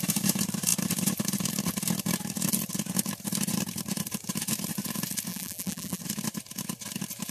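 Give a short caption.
Popcorn kernels popping in a covered frying pan with a glass lid.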